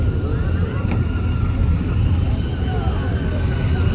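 Outdoor ambience on a city square: a steady low rumble with faint distant voices.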